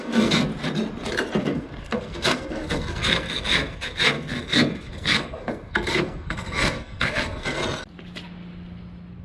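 Barnacles being scraped off a boat hull: a hand scraper rasps in repeated strokes, about two a second, and stops about eight seconds in. A steady low hum remains after the scraping stops.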